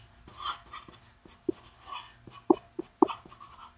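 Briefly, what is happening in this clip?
Sharpie felt-tip marker writing on paper.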